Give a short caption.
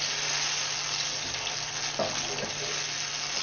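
Chicken, tomato paste and browned onions sizzling in hot oil in a non-stick wok while being stirred with a wooden spoon, which knocks against the pan a few times. A low steady hum runs underneath.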